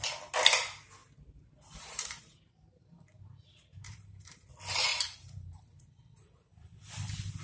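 The plastic control box of a Tianhong sewing-machine servo motor being handled and fitted against its aluminium mounting bracket: four short scraping, clattering noises, the loudest about half a second in.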